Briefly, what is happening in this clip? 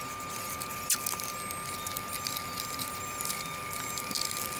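Irregular sharp clicks and crinkly rustling of hands handling small thin plastic parts against a model airplane wing's plastic film covering, over a faint steady high tone.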